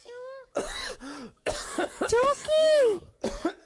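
A person coughing and clearing the throat several times into a microphone, mixed with drawn-out vocal sounds that slide up and down in pitch.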